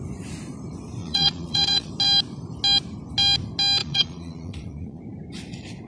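TX-850 metal detector beeping, about eight short identical beeps over three seconds, as its coil is held over a dug hole in sand: it is signalling a metal target still buried there.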